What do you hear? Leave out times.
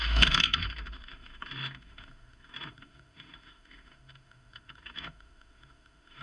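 Muffled underwater sound heard through a GoPro's waterproof housing mounted on a halibut spreader rig: irregular clicks and knocks from the rig and housing, with a few louder thumps, over a faint steady hum.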